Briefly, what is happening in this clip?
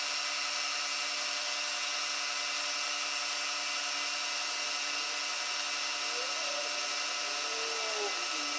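Milling machine running steadily.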